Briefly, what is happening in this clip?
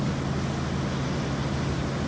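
Helicopter engine and rotors running steadily in flight: a constant drone with a strong low hum that holds the same pitch throughout.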